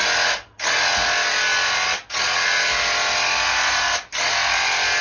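Handheld electric paint sprayer buzzing as it sprays paint, in four trigger pulls: a brief first one, then three longer runs of about one to two seconds, each cutting off sharply for a moment before the next.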